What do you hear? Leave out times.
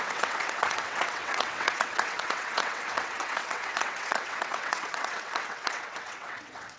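A large audience applauding in a standing ovation.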